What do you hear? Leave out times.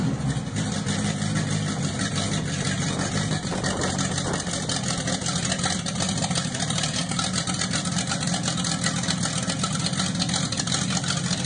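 Chrysler FirePower 331 cu in first-generation Hemi V8, fed by several carburetors, starting cold on a run stand.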